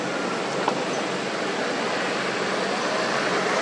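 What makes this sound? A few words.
ambient noise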